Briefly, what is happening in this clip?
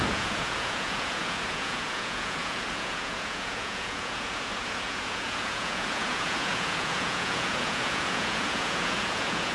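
Steady hiss of rain falling on a metal garage building.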